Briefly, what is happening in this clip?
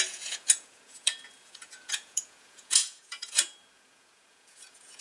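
Paper masking tape being peeled and torn off the axe multi-tool's steel head.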